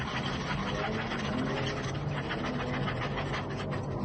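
A drinking straw stirring soapy water on a paper plate, its tip scraping and ticking against the plate in quick, faint strokes, several a second.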